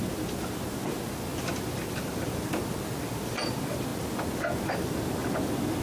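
A few faint, short clicks and ticks at irregular intervals, the sharpest a little before the middle, over a low steady hum.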